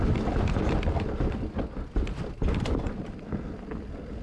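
Mountain bike ridden at speed over a rough, muddy trail: rattling knocks and clatter from the bike over bumps, with tyre and wind rush. It eases off and gets quieter after about three seconds.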